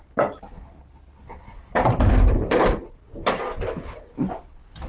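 Zastava 101 car door shut with a heavy thud about two seconds in, among a few softer knocks and rustles.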